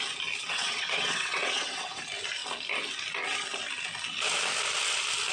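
Cut okra sizzling in hot oil in a nonstick kadai while a flat spatula stirs and turns it, with light scrapes and taps of the spatula on the pan. The sizzle gets louder about four and a half seconds in.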